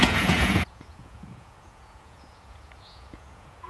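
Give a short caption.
A steam-hauled passenger train passing close by.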